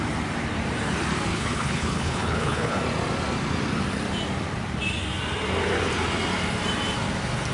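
Steady noise of road traffic passing on a highway, a continuous low rumble of vehicles.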